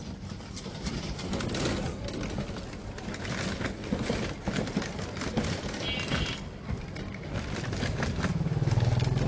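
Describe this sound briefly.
Motor vehicle ride on a rough, bumpy road: an engine running under a steady bed of road noise, with frequent knocks and rattles from the jolting.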